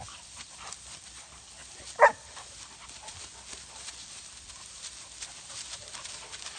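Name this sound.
dog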